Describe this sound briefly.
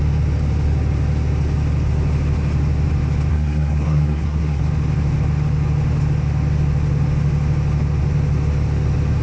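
Steady low drone of a car being driven, heard from inside the car: engine and road noise without change in pace.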